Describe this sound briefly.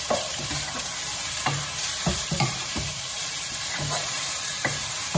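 Chopped vegetables and diced chicken sizzling in oil in a non-stick pot, stirred with a wooden spoon. A steady sizzle runs under many small knocks and scrapes of the spoon against the pot.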